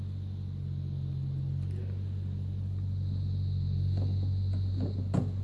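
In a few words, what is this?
power screwdriver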